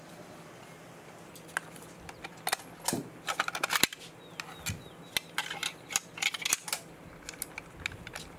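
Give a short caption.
Metal clicks and clacks of a MAC-10 submachine gun being taken apart by hand, its parts sliding and knocking together.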